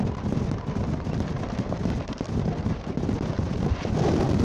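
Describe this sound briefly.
Aerial fireworks going off.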